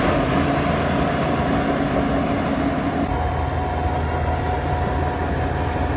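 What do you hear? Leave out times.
Diesel engine of heavy earthmoving machinery running steadily, with a strong low hum.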